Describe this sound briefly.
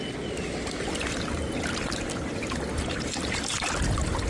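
Shallow river running steadily over stones.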